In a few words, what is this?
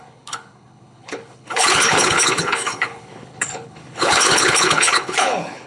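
generator engine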